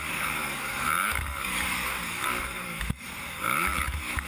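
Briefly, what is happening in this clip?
Suzuki 250 motocross bike engine revving up and down through the gears while riding, heard from a helmet camera. It eases off as the bike slows.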